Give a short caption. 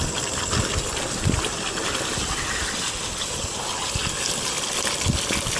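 Chili sambal with quail eggs bubbling and sizzling in a wok over a wood fire.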